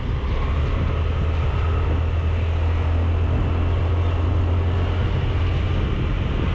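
Honda Dio scooter's small single-cylinder engine running steadily under way, a constant low drone mixed with rushing wind and road noise.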